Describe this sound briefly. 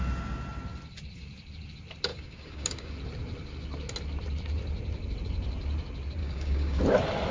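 A machine tool running with cutting noise, heard in several short stretches that change abruptly.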